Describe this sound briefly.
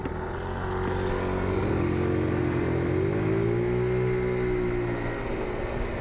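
GY6 scooter's single-cylinder four-stroke engine running under way, with wind noise on the microphone at road speed.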